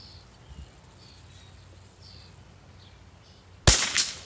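A .22 LR Savage Mark II bolt-action rifle fires a single shot near the end, a sharp crack followed about a third of a second later by a second, fainter crack. Faint bird chirps come before the shot.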